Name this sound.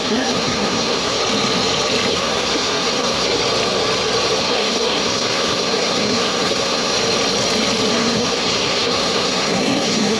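faucet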